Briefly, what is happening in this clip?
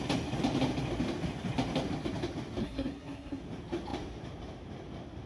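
A JR West 221 series electric train pulling away: wheels clicking irregularly over rail joints and points, with a motor note that rises as it gathers speed.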